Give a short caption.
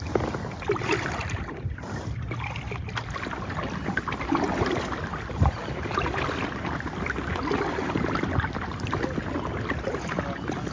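Light water sounds around a kayak: small splashes and water lapping against the hull, with an occasional soft knock.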